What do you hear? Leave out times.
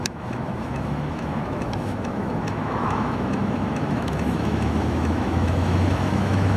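Road traffic on a snowy street: the steady noise of cars and engines.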